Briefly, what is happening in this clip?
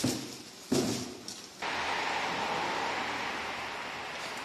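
Plastic packaging rustling and crinkling as a replacement wing mirror is pulled out of its bag and box.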